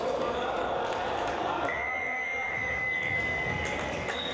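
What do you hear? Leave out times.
Indoor handball play: the ball bouncing on the wooden court floor, with players' and spectators' voices echoing around the sports hall.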